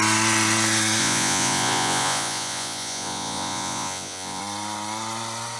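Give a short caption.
Weed whacker engine driving a chain-drive milk-crate go-kart.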